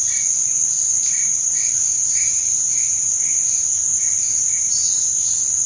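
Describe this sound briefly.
Steady forest insect chorus: a continuous high shrill at two pitches.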